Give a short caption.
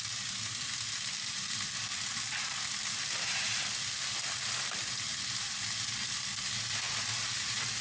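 Chicken breasts sizzling as they sear in a frying pan over a portable gas stove: a steady frying hiss with a few sharp pops.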